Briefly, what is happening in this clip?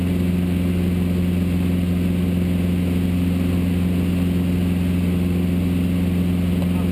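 Steady drone of a single-engine light plane's piston engine and propeller in cruise, heard from inside the cabin, holding one even pitch with no change in power.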